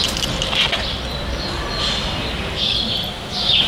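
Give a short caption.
Birds chirping in short, repeated high calls.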